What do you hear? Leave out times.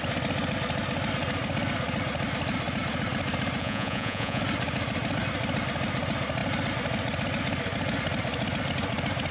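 2023 Harley-Davidson Fat Boy's Milwaukee-Eight 117 V-twin idling steadily through a newly fitted chrome Vance & Hines Big Radius 2-into-2 exhaust, which replaced the stock system and runs with a new tune.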